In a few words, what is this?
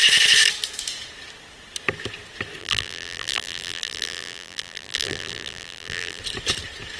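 airsoft rifle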